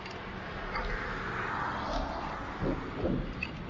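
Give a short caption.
Road traffic passing a moving bicycle on a main road, with wind rumbling on the microphone.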